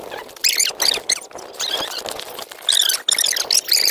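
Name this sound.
animal calls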